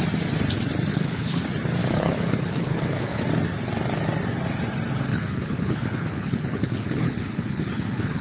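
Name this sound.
motorcycle engine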